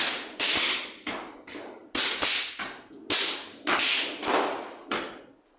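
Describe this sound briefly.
Small firecrackers cracking one after another as a child stamps on them.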